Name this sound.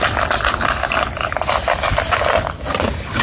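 dog eating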